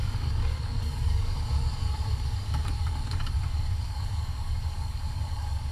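A car's low, steady rumble, with a few faint clicks about two and a half seconds in.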